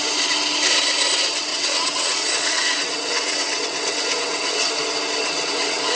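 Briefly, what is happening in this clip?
A few light knocks of boards being handled.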